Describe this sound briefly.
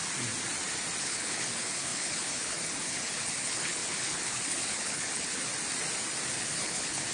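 Heavy rain pouring steadily: a dense, even hiss.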